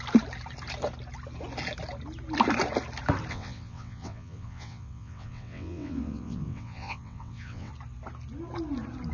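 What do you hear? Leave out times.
Water sloshing and splashing in a stock tank as a black big cat wades and bites at watermelon, in scattered bursts.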